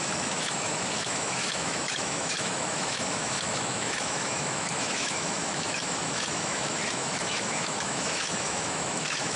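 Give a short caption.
Steady high-pitched insect drone.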